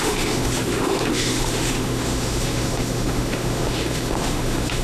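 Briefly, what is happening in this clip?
A person biting into a cheeseburger and chewing it.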